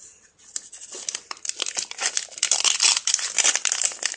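A toy blind-bag wrapper being torn open and crinkled by hand, in quick irregular crackles that start about a second in.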